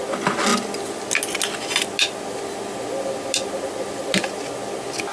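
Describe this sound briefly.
Light clicks, taps and rustling of hands handling servo leads, plugging small plastic connectors into an RC receiver and pushing wires into a foam-board fuselage, over a faint steady hum.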